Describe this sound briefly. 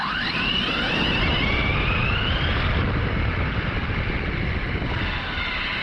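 Arrma Kraton 6S RC monster truck's brushless motor and drivetrain whining, the pitch climbing again and again as it accelerates, over a steady rumble of tyres on the road surface. The sound drops away briefly a few times when the throttle is let off.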